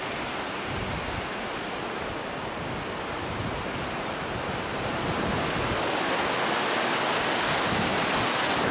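Wind buffeting the camera microphone as a steady rushing noise, with stronger gusts near the end.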